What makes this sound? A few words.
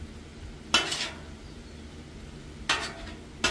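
griddle spatula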